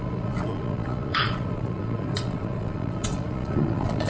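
Close-miked eating sounds as a fried chicken wing is dipped in sweet and sour sauce and bitten, with one sharp click about one and a half seconds in and a few fainter clicks after it, over a steady low hum.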